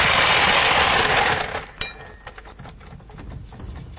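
A loud crashing clatter of many small impacts that dies away about two seconds in, followed by one sharp clink and a few faint scattered clinks and tinkles.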